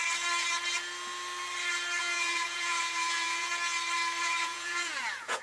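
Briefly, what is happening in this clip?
Dremel-type handheld rotary tool spinning up and running at a steady high whine while holes in a plastic case are enlarged.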